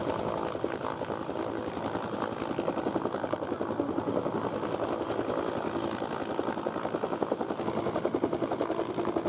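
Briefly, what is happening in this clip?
Bell UH-1 helicopter hovering, its two-bladed main rotor beating rapidly and steadily.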